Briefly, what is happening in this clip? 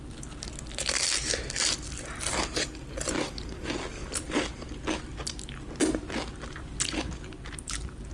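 Close-miked bites and chewing of crispy fried chicken with cheese sauce: crunching of the breaded crust comes in irregular clusters, with one especially sharp crunch late on.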